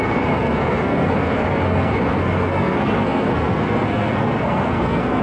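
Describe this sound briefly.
Steady freeway traffic noise: a continuous wash of tyre and engine sound from many cars and trucks passing.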